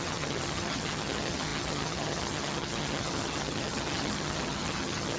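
Rhine Falls waterfall pouring: a loud, steady, unbroken rush of white water.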